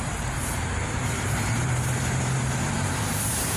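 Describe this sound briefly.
Steady city street traffic noise: a continuous low rumble of road vehicles and engines.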